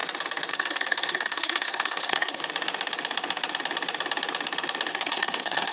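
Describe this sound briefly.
Crosley treadle sewing machine, driven by a belt from the foot treadle, running steadily and stitching fabric: a rapid, even clatter of the needle mechanism that keeps up without a break.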